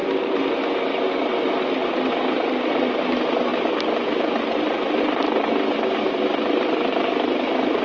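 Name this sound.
aircraft engine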